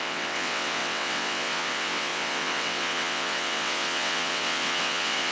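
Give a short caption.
Steady rushing of running water, as of a forest stream.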